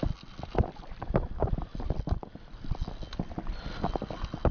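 Wind buffeting the camera microphone, over a quick, irregular run of knocks and clicks.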